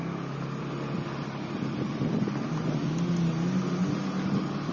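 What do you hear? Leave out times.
Motorcycle engine running steadily while riding.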